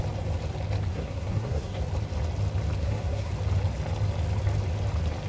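Fish pieces with herbs and tomato cooking in an aluminium pot, giving a steady bubbling, sizzling hiss as a wooden spoon moves them, over a low steady hum.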